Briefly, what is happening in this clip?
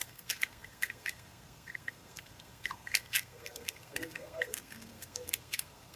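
Rubik's cube being turned by hand: faint, quick, irregular plastic clicks and clacks as its layers snap round, with a few sharper clacks among them.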